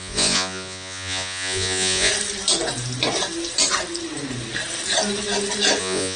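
Sliced onions frying in oil in a kadai while a spatula stirs them: a steady sizzle broken by several sharp scrapes and knocks of the spatula against the pan.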